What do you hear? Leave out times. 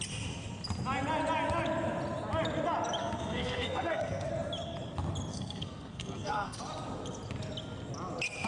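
Live court sound of a basketball scrimmage in a large, echoing hall: a basketball dribbling on a hardwood floor, sneakers squeaking in quick bursts, and players calling out.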